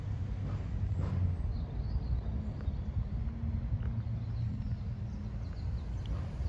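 Cats crunching dry kibble: small irregular crunches and clicks over a steady low rumble, with a few faint bird chirps.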